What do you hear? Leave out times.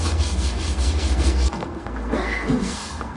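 Hands shaping samsa dough around rib-meat filling on a wooden worktable: soft rubbing and shuffling of dough and skin on wood.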